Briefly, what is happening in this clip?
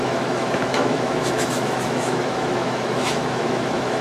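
Steady mechanical hum at one pitch.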